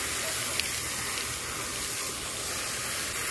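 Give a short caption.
Lake fountain jet spraying water that rains back onto the surface: a steady hiss of falling spray.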